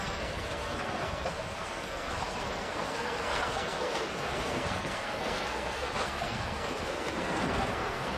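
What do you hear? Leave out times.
Black Sea surf washing and breaking among the boulders of a rocky shore: a continuous rush of water that swells and eases with each wave.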